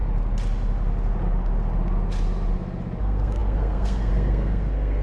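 Motorcycle engine running under way, with wind rush on a helmet-mounted camera; the low rumble briefly drops away about two and a half seconds in.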